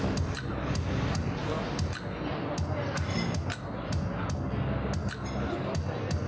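Sharp knocks, several a second and unevenly spaced, over low steady tones from an electric keyboard.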